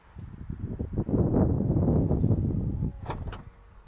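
Powered tailgate of a Škoda Karoq closing after its close button is pressed: a loud, noisy stretch for about three seconds, then a few sharp clicks as it latches shut.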